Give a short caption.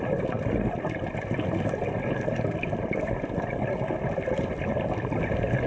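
Underwater noise picked up through a GoPro's housing.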